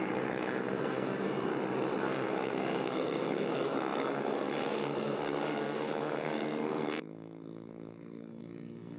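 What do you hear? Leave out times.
A pack of 110 cc racing motorcycles running hard at high revs, their engine pitch rising and falling through gear changes as they pass.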